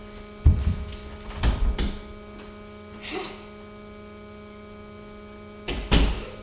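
Steady electrical hum, broken by a few dull thumps about half a second in, around one and a half seconds in and near the end, with a brief soft rustle in between.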